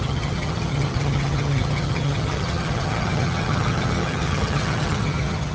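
Farm tractor's diesel engine running steadily, heard up close from the operator's seat: a low, even drone that grows a little louder about half a second in.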